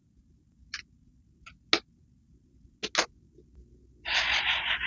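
A cardboard box being opened by hand: a few sharp clicks and taps as the seal sticker is slit with a hobby knife and the flap is worked loose, then about a second of cardboard scraping and rustling near the end as the flap opens.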